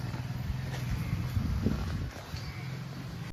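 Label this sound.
vehicle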